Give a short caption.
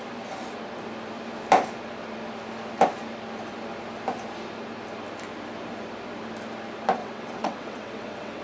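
Hands kneading a ground kielbasa and panko breadcrumb mixture in a ceramic bowl, with about nine short, sharp knocks against the bowl at irregular spacing.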